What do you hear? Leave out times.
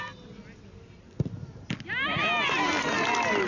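Penalty kicks.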